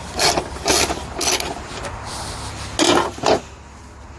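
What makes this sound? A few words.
ratchet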